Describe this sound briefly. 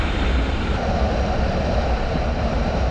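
Snowmobile engine running under way, heard from on board the sled.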